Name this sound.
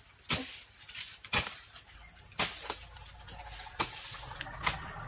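pruning chisel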